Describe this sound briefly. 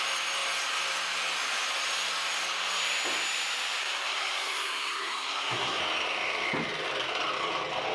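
Electric angle grinder running and cutting sheet stainless steel, starting suddenly.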